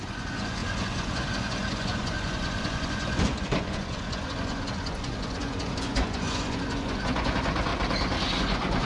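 Tractor engine running with a New Holland 658 round baler working behind it while the baler's tailgate is raised hydraulically to drop a finished bale. A steady hum joins about four and a half seconds in, and there are sharp knocks about three and a half and about six seconds in.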